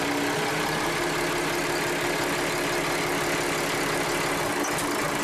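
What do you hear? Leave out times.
Cummins 6BTA 5.9 inline-six turbo diesel marine engine running steadily at idle.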